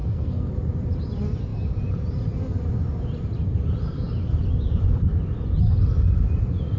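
Swarm of honey bees buzzing, a steady dense hum from the thousands of bees clustered together and flying around the cluster.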